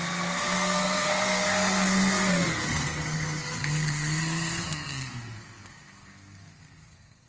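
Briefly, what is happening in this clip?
Car engine revving under acceleration: after some uneven lower running.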